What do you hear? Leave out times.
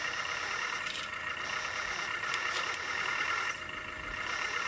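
1/14-scale RC model machinery running: a steady high whine from small motors and gears, with a few sharp clicks.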